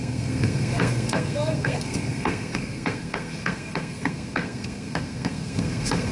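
Cleaver chopping red chilies on a round wooden chopping block: sharp, evenly spaced knocks of the blade on the wood, about three a second, starting about half a second in.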